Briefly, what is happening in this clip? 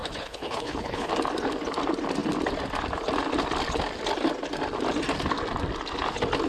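Mountain bike ridden down a rocky trail: steady wind noise on the microphone, tyres crunching over loose rock, and the bike rattling and clattering throughout.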